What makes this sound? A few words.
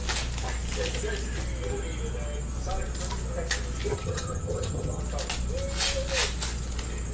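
card pack wrapper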